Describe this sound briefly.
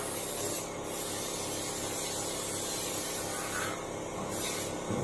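Air-powered spray gun hissing as it sprays stone guard coating into a car door's inner cavity.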